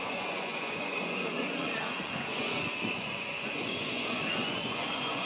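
Indistinct voices over steady outdoor background noise.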